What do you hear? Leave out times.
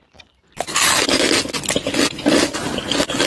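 A person chewing a crispy breaded cordon bleu cutlet close to the microphone.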